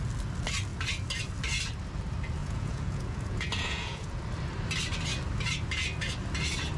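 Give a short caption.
Metal wok spatula scraping and clinking against a steel wok in short, repeated strokes as fried rice is scooped out, over a steady low rumble.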